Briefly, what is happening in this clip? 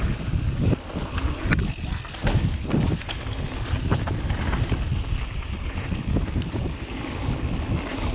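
Mountain bike descending a dirt trail: wind buffeting the microphone and tyres rumbling over the dirt, with frequent knocks and rattles from the bike over bumps.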